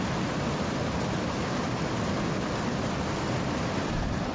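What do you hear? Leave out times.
Steady rush of a small river waterfall pouring over boulders into a pool.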